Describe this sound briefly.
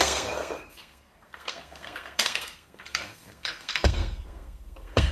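Hand-lever 15 mm pipe bender bending 16 mm aluminium-cored multilayer plastic pipe around its former.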